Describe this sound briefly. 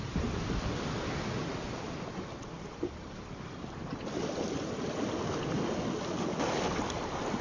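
Sea waves washing against breakwater rocks, with wind buffeting the microphone; a steady rushing noise with no clear individual breakers.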